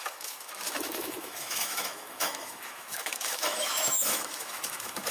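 Ancona bantam hens giving soft, low calls, mixed with rustling and sharp clicks. A louder sudden sound comes about two thirds of the way in.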